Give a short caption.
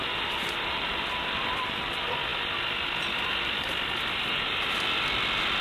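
A steady, dense mechanical din with no clear rhythm or separate knocks.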